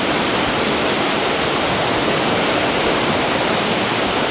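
Underground stream rushing through a limestone cave: a steady, even noise of water flowing over travertine rimstone dams.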